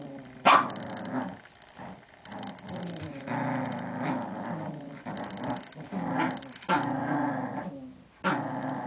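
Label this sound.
dog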